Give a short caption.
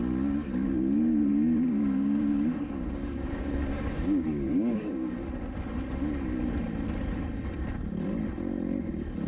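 Kawasaki KX250XC single-cylinder dirt bike engine revving hard while racing on a motocross track, its pitch rising and falling again and again through the throttle and gear changes, with wind rumbling on the microphone.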